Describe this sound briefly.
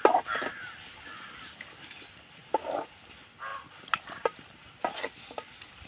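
Metal spoon knocking and scraping against an aluminium pan while meat pieces are stirred, giving about a dozen irregular clicks.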